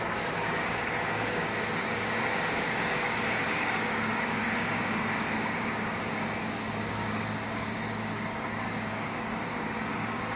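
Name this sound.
bulldozer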